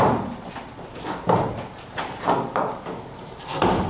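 A run of sharp metallic clunks and creaks, about six in all, as the edge of a steel sheet-metal tail panel is bent by hand with a tool to match the contour of the quarter panel. The loudest come at the start and near the end.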